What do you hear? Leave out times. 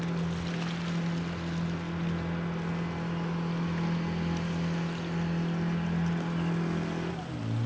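Boom boat engine running at high revs.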